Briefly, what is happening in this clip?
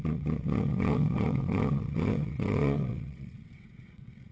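ATV engine revved hard in repeated bursts.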